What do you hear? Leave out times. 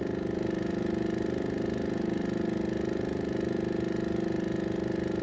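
Steady mechanical hum of a 16mm film projector running, several held tones over a fast low flutter, unchanging throughout.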